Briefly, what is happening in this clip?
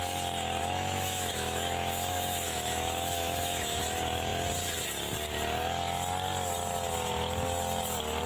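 Backpack petrol brush cutter running at high revs.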